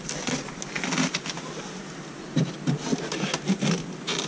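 Scattered light clicks and knocks, about a dozen at irregular intervals, as the vent plugs of a polyurethane-foam beehive's inner cover are pressed in and its foam lid is set back on.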